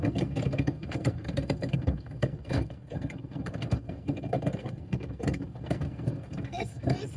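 Riding lawn mower engine running as it tows a train of plastic barrel cars over rough ground, with constant rattling and knocking from the barrels and their hitches.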